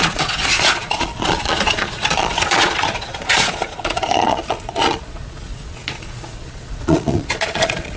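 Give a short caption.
Packaging of a toy camera drone being handled as the drone is taken out of its box.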